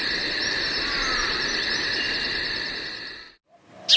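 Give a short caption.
Outdoor bird and insect chorus.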